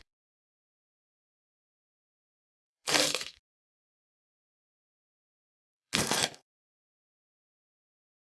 Schritte - Schuhe kratzen auf Steinboden
Shoe soles scratching over stone floor. Moving feet without raising the shoes
steps, shoes, sole, field-recording, stone, floor, scratch